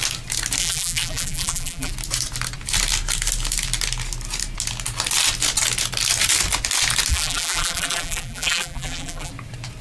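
Foil wrapper of a 2021 Panini Elite Extra Edition baseball card pack crinkling and tearing as it is ripped open by hand, with a few sharp rips about five to eight seconds in.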